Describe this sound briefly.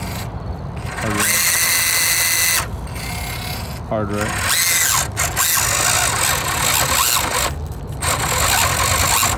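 Axial SCX24 1/24-scale rock crawlers' small electric motors and geared drivetrains whining in stop-and-go bursts as they climb loose dirt and rock.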